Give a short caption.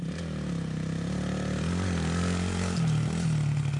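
Small dirt bike's engine revving up and down as it is ridden. The pitch climbs and falls with the throttle.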